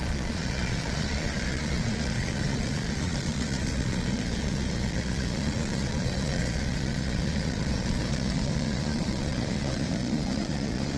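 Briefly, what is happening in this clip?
Open hopper cars of a CSX freight train rolling past, running empty to a rock quarry: a steady, unbroken rumble of steel wheels on rail.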